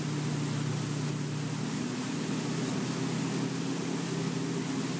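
Ski boat's engine running steadily at towing speed, a constant low drone, under an even rushing hiss of the churning wake and spray behind the boat.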